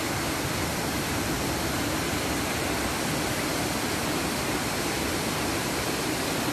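A waterfall plunging into a rocky pool, with white water running over the rocks below: a steady, even rush of falling water.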